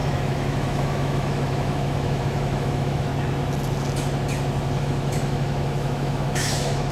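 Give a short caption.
Heavy asphalt-paving machines, a double-drum road roller among them, running with a steady low engine hum.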